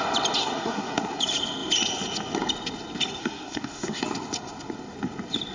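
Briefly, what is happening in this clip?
A long tennis rally: a ball struck back and forth with rackets.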